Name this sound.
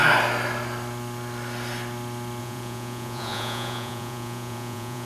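breathing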